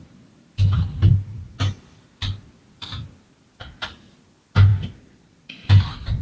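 Computer keyboard being typed on: quiet, irregular key clicks in short runs with brief pauses between them.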